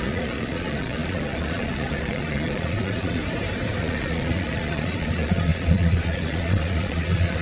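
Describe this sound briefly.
Boeing 737-800's twin CFM56 jet engines at takeoff thrust as the airliner starts its takeoff roll: a steady, loud low rumble.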